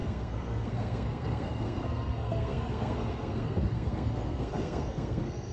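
JR West commuter electric train departing, its cars rolling past close by on the rails with a steady low hum and rumble. Near the end, as the last car passes, a few brief high-pitched squeals come in.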